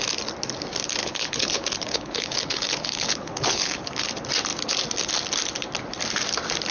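Small plastic packets crinkling and rustling in a dense, irregular crackle as they are handled and lures are packed into them.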